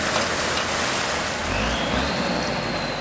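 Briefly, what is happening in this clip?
M35A2 deuce-and-a-half army truck's multifuel diesel engine working hard through mud, its revs rising and falling.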